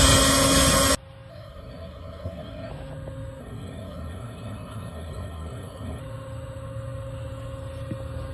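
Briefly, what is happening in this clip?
Small electric air pump switched on and spinning up with a loud rising whine, blowing air into a vehicle exhaust through the muffler.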